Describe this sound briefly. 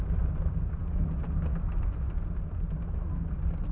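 Car driving, a steady low engine and road rumble heard from inside the cabin through a dashcam microphone.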